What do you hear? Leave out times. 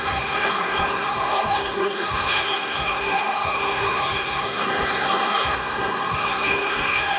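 Table-mounted wood router running with a roundover bit, cutting the edges of 4x4 pressure-treated wooden blocks: a steady high whine that sags a little in pitch as the bit bites into the wood.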